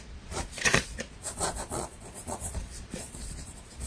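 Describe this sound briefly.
Ballpoint pen writing and drawing on paper: faint short scratching strokes.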